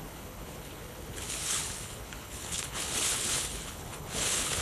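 Rustling in three short bursts as camping gear is handled, with one sharp click about three seconds in.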